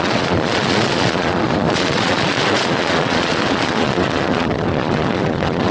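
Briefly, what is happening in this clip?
KTM RC 390's single-cylinder engine accelerating hard.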